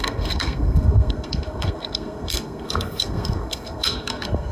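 Light, scattered clicks and small metal knocks of a stainless Ruger Mark II .22 pistol's barreled receiver and grip frame being handled during reassembly. The sharpest click comes a little past three and a half seconds in.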